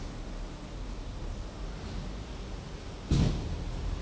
berlin wall of sound-bouche-harzerstr. ex-deathstrip. j.dickens 020909
Berlin, Germany